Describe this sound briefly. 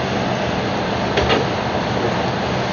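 Steady background hum of the room.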